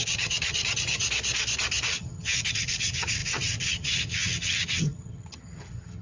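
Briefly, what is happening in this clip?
A hand-held sanding pad rubbed briskly back and forth along painted window trim molding, in rapid even strokes.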